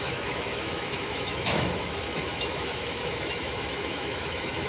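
Ford farm tractor engine running steadily, with one loud, sharp thump about one and a half seconds in.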